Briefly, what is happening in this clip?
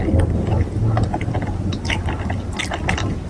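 Close-miked eating sounds of fried chicken eaten by hand: chewing and biting.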